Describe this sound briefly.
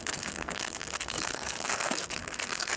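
Crumpled plastic wrapping crinkling and rustling as a trading card box is handled and opened: a dense, unbroken run of crackles.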